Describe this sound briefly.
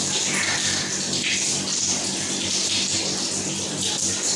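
Hands massaging the skin of the inner thigh: irregular soft rubbing and sliding strokes with a wet, slippery quality, over a steady low hum.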